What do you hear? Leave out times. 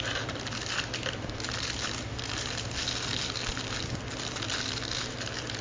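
Toy blind-box packaging handled and torn open: a cardboard box pried apart and a foil wrapper bag ripped and crumpled by hand, giving a dense run of irregular crinkles, crackles and tearing.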